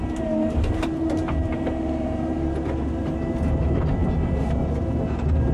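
Cat 309 mini excavator running steadily, its diesel engine and hydraulics making a continuous rumble with a steady whine, while the bucket works through tree tops. Short sharp cracks and knocks come now and then.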